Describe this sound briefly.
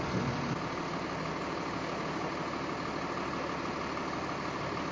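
Vehicle engine idling steadily, a low hum.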